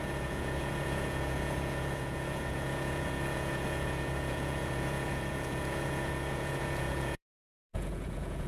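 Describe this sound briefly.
Motorboat engine running steadily at towing speed, with water rushing.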